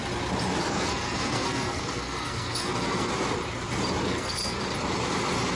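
Heavy truck engine running steadily: a low, even rumble with street noise over it.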